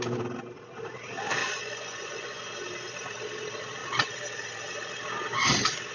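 Juki industrial sewing machine running, stitching a fabric waistband: a steady mechanical hum that starts suddenly just after the start, with a few sharp clicks.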